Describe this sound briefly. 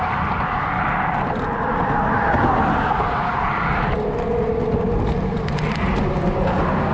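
Road traffic heard from a bicycle.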